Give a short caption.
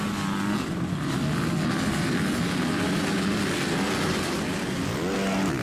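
A pack of motocross dirt bikes running hard together, many engines blending into one dense sound.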